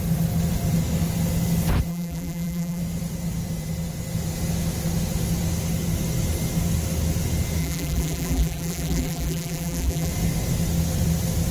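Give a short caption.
Engine drone of a small high-wing passenger plane heard inside its cabin, a steady hum.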